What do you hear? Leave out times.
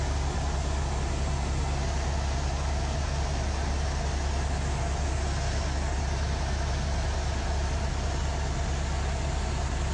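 Tour helicopter in flight: a steady, loud drone of rotor and engine.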